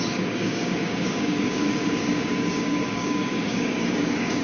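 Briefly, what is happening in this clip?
Automatic car wash running around the car, heard from inside the cabin: a steady rush of water spray and brushes against the body with a thin steady whine.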